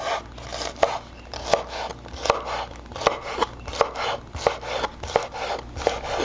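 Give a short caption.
Kitchen knife chopping fresh green beans into short pieces on a wooden cutting board.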